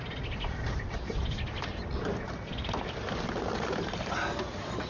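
Birds chirping, then a few sharp knocks and a spell of clattering and rustling as an Alu-Cab Gen 3 rooftop tent is being raised.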